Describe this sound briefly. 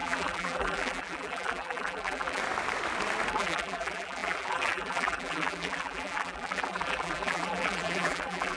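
Opera audience applauding: dense, steady clapping that fills the hall, with a few brief voices shouting over it.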